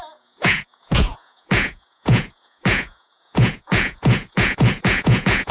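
A rapid series of punch and smack impacts from a staged fight, about one every half second at first, then quickening to about three a second in the second half. A short vocal cry sounds at the start.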